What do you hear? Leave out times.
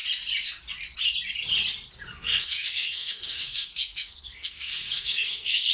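Budgerigars chattering and chirping.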